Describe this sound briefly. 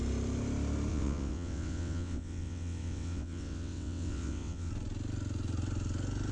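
Kawasaki KLX230's 233cc air-cooled single-cylinder engine running while the bike is ridden. Its pitch climbs through the gears and drops back at each shift.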